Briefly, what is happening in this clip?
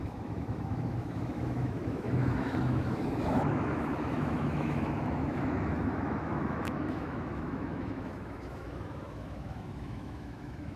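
A motor vehicle passing by.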